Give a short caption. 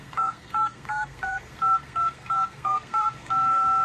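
Touch-tone (DTMF) keypad beeps from a phone: about ten quick two-tone keypresses keying in an account code.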